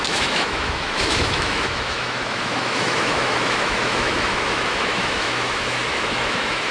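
Sea waves washing onto the beach, a steady rushing noise, with some wind on the microphone. A few short knocks in the first second and a half.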